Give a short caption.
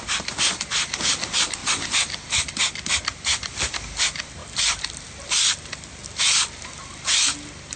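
Hand spray bottle squirting Black Magic steel-blackening finish onto a steel plate in a quick run of short sprays.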